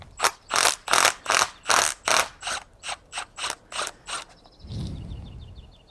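Cordless impact gun hammering in about a dozen short bursts as it undoes the top cap of a Suzuki DR650 front fork. The bursts are loudest at first and grow weaker after about two and a half seconds. A fainter whirr and a dull low thud follow near the end.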